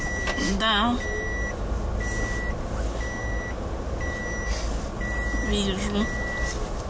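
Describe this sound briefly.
Car cabin sound while driving slowly over packed snow: a steady low engine and tyre rumble.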